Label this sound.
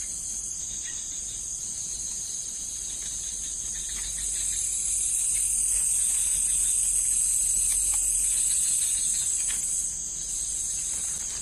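insects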